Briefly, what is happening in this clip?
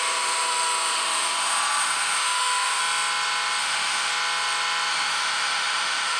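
Steady whine of small electric motors running, several steady tones at once over a hiss.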